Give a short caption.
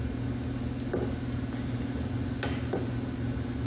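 Hand wire strippers clicking a few times while stripping insulation off thin LED bulb leads, over a steady low hum.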